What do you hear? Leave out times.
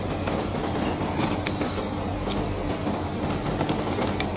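Scattered light clicks, taps and scrapes of hand work with kitchen utensils over a steady low hum.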